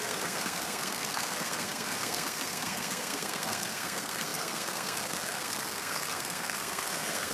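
Fountain water jets splashing steadily into a stone basin.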